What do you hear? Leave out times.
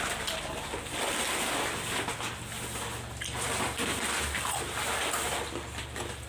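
Close-miked eating: crisp, juicy crunching and wet mouth clicks as a person bites and chews pieces of a crisp raw green vegetable.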